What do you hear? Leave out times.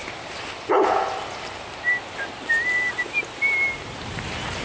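Puppies whimpering in thin, high-pitched whines on and off, broken by about five short sharp barks or yips.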